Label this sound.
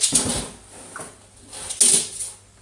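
dog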